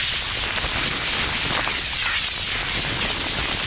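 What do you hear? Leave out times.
Grapes sizzling inside a running microwave oven: a steady hiss with a few faint crackles, as steam blows out of their stem holes and splits their skins.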